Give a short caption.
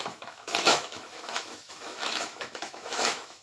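Paper padded mailer being torn open by hand.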